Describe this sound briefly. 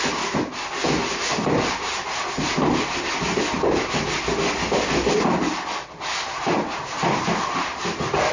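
Drywall joint compound being hand-sanded with a sanding pad.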